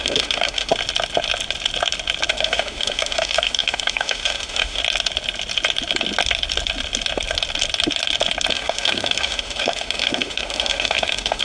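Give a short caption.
Underwater ambience picked up by a submerged camera: a continuous dense crackle of small clicks over a steady hiss.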